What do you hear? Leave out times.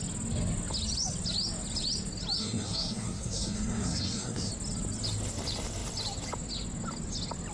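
Birds chirping.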